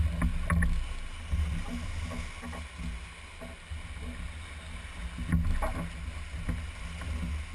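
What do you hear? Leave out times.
Whitewater rushing and splashing around an oar-rowed whitewater raft running a shallow rapid, with a heavy low rumble on the microphone that swells and fades, and frequent short sharp splashes and knocks.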